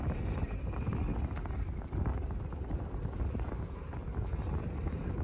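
Road noise heard from inside a car driving on a snow-covered highway: a steady low rumble of tyres and engine, with a dense spatter of small irregular ticks over it.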